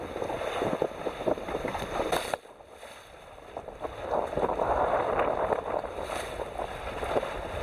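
Wind buffeting the microphone over choppy water splashing around a small sailboat. The sound drops suddenly about two seconds in, then builds back up.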